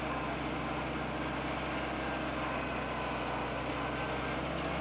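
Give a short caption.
1956 Farmall Cub's small four-cylinder engine running steadily as the tractor is driven, its pitch dipping slightly a couple of times.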